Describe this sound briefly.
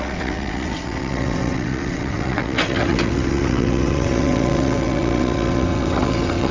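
Crawler excavator's diesel engine running steadily with a steady whine, while the bucket knocks and cracks against logs and brush.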